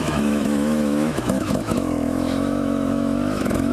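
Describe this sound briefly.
Two-stroke Husqvarna TE 250 dirt bike engine running, its revs rising and falling with the throttle as it picks along rough trail.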